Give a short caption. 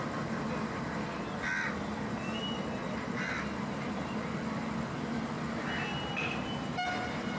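Low, steady rumble of the receding self-propelled inspection car's under-slung diesel-electric power pack.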